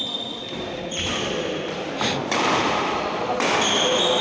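Badminton rally on a wooden indoor court: rackets strike the shuttlecock with sharp smacks, three within about a second and a half in the second half, echoing in the hall. Shoes squeak briefly on the floor near the start and again near the end.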